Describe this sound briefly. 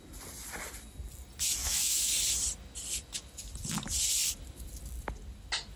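Cloth pages of a fabric book sewn from shirts being handled and turned by hand: soft rustling and brushing of cotton, in two spells, with a few light knocks against the cardboard backing.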